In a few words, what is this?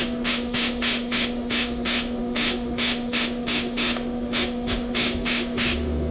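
spray can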